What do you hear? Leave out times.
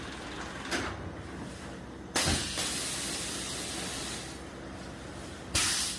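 Flame lamination machine running with a steady hiss, broken by several loud bursts of hissing.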